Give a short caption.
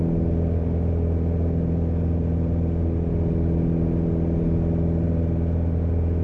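Piper Warrior II's four-cylinder Lycoming engine and propeller running steadily at climb power, heard from inside the cockpit, with an even, unchanging drone.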